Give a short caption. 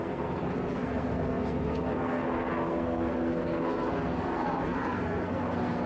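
An aircraft flying over.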